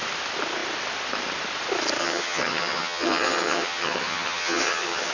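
Domestic tortoiseshell cat purring faintly, right at the microphone, the purr swelling and fading in pulses with her breathing.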